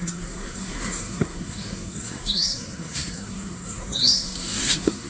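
Creekside wildlife chirping: short, high calls that rise in pitch, about four of them spread over a few seconds, over a faint steady background, with a couple of light clicks.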